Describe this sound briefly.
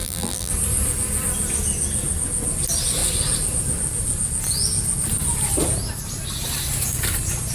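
Insects trilling in a steady, rapidly pulsing high drone that drops out briefly a few times, with scattered short high chirps and a few sharp clicks.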